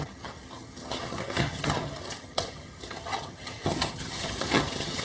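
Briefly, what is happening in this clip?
Scattered soft knocks and clothing rustles as a person bends and kneels over a man lying on a wooden floor.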